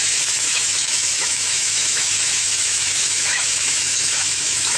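Shredded vegetables and scrambled egg sizzling steadily in a hot nonstick pan as they are stirred and tossed with a spatula, with a few light scrapes of the spatula.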